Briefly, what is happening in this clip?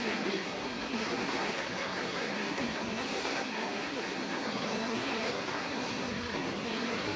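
Freight cars loaded with containers rolling past, a steady noise of steel wheels running on the rails with a few faint clicks.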